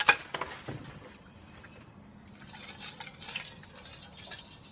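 A metal cooking pot of ice water being lifted: a sharp clank about a third of a second in, then a couple of lighter knocks and a few faint clicks from handling it.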